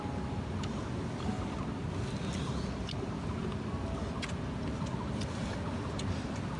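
Steady outdoor background noise with a few faint, sharp clicks of a metal spoon against a metal cooking pot while eating stew and rice.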